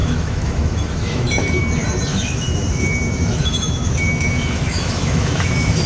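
Scattered high, clear ringing tones, like chimes, a few notes at a time at several different pitches, over a steady low outdoor rumble.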